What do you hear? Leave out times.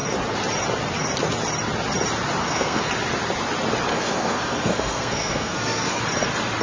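Steady shuffling of many feet as a column of uniformed firefighters walks slowly past on pavement.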